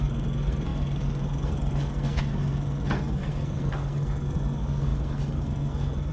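Hotel room tone: a steady low hum, with a few faint light clicks.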